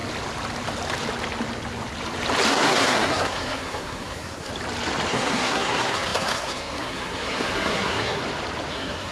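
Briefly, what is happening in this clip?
Ocean waves washing in.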